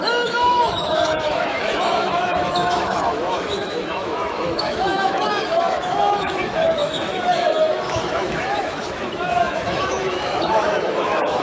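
Basketball being dribbled on a hardwood court during play, with spectators' indistinct chatter around it in a large arena.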